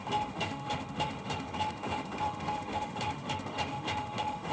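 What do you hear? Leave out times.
Fishing boat's engine running steadily at idle, a regular rapid pulsing beat over a steady hum.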